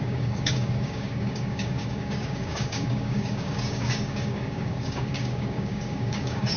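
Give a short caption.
Electrolux tumble dryer running in the last minutes of its drying cycle: a steady motor and fan hum with a thin high tone over it, and the drum tumbling the laundry with light, irregular clicks and taps.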